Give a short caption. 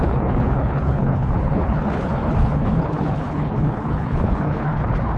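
Steady low rumble of water and wind noise picked up by an action camera on a kayak, with scattered faint ticks like water drips.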